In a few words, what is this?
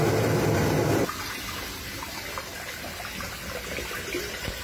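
boiling water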